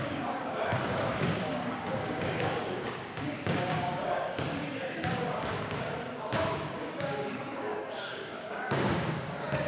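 Many voices talking at once in a school gymnasium, with no single voice clear, and a basketball thumping on the wooden floor from time to time.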